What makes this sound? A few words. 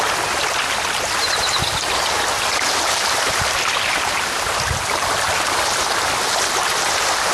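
waves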